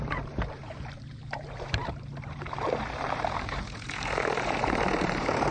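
Bass boat motor running with its propeller churning through shallow water and mud, over a steady low hum; the churning grows louder about four seconds in as the boat is worked free of the shallows.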